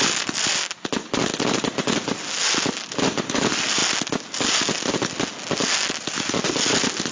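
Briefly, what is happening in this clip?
Fireworks display: continuous crackling and popping from crackle effects and bursting stars.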